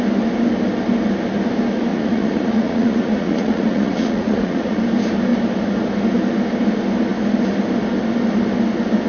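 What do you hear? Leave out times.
TIG welder running with a steady electric hum as a bead is laid on cast iron.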